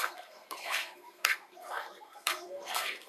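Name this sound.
spatula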